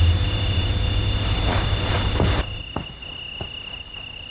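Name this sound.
cricket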